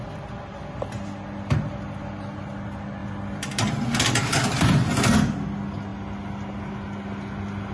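A convection oven's fan hums steadily while a baking tray is slid in onto the metal oven rack. The tray rattles for a couple of seconds midway and ends in one sharp metallic clack.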